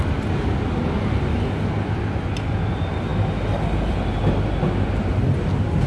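A steady low rumble of background noise, with a few light clinks of metal cutlery against plates and dishes.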